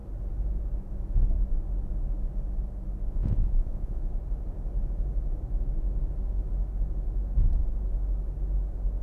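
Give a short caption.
Road and tyre noise of a car at about 70 km/h, heard inside the cabin through a dashcam.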